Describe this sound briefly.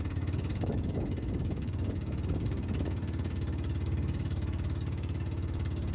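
Engine of a motorized outrigger boat (bangka) running at a steady pitch, heard from on board.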